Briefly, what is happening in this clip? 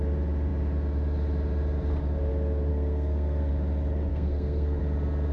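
Mini excavator's diesel engine running at a steady speed, with a strong low hum.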